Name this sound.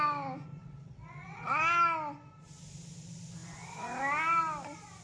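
cat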